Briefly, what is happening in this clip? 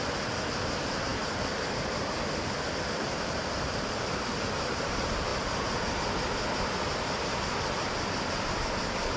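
Rushing water of a waterfall's cascades: a steady, even roar with no change.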